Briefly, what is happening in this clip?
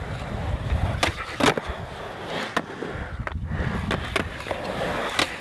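Skateboard wheels rolling on concrete, broken by many sharp clacks of the board hitting the ground as flatground tricks are popped and landed.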